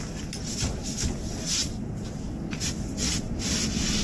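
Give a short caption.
Hand weaving on a floor backstrap loom with tree-bark fibre: threads rubbing and rustling as they are worked.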